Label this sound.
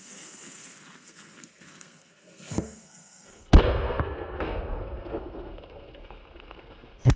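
firecracker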